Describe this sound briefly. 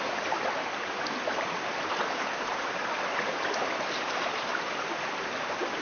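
Shallow rocky stream flowing, a steady rush of water.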